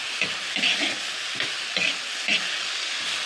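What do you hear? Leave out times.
Sliced bitter gourd with tomato and onion sizzling in oil in a wok while a spatula stirs and tosses it, with sharp clicks and scrapes of the spatula against the pan several times over the steady sizzle.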